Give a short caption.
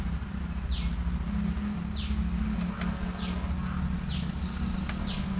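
A steady low hum.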